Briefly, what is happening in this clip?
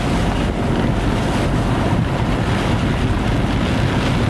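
Steady storm wind rushing and buffeting across a phone's microphone in heavy rain.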